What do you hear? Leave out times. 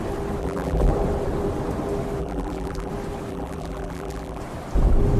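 Steady rain.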